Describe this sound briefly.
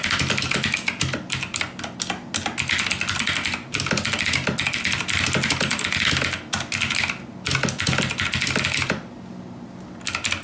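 Fast typing on an OMOTON MK201 tenkeyless mechanical keyboard with clicky Outemu Blue switches: a dense stream of key clicks.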